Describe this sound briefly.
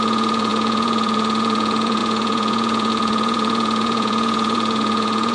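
8mm film projector running: a steady mechanical hum of motor and fan with a few constant pitched tones, unchanging throughout.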